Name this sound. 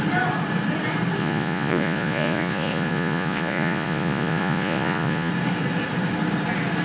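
wind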